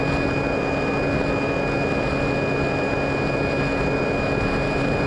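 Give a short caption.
Motor and propeller of an FPV Raptor model plane, heard from its onboard camera in flight: a steady drone with a thin high whine that sinks slightly in pitch over the stretch, over a rush of wind noise.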